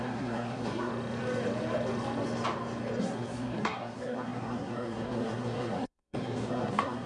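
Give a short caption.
Knife chopping food on a cutting board in irregular knocks, over a steady low hum.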